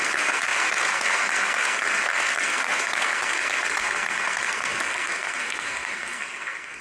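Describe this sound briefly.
Audience applauding.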